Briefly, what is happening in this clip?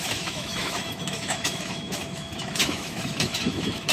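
Structure fire scene: fire-truck engines run as a steady low rumble under onlookers' voices.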